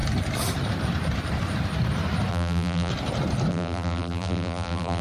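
Low, steady rumble of vehicle engines running at a drag strip, with no car launching or passing.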